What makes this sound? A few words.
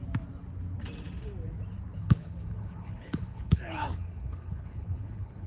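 knocks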